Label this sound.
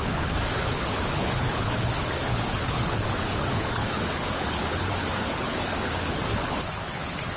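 noise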